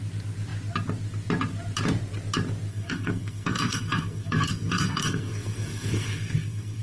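Irregular light clicks of a screwdriver tip touching the metal chassis and pickup input terminals of a 1950s TeKaDe W367K tube radio, a cluster of quicker clicks in the middle, over a steady low mains hum. The set's speaker gives no hum or buzz back, which the restorer takes for a sign that the power amplifier is not working.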